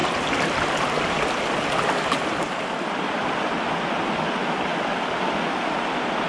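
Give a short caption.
A shallow mountain stream running over rocks, a steady rushing of water.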